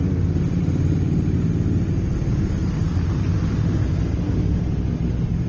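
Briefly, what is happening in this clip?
Motorcycle engine running steadily on the road, with wind rush over the microphone.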